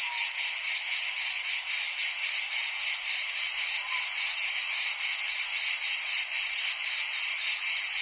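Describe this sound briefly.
Insects chirring.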